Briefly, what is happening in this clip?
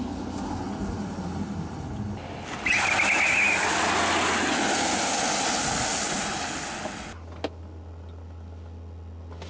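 Rimac Nevera electric hypercar heard from inside its cabin: a steady low hum.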